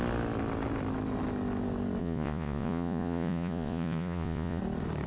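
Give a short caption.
A four-stroke single-cylinder off-road engine running under way.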